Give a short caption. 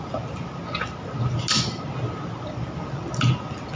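A person chewing food, faint, with four or so soft lip smacks and mouth clicks spread through the pause.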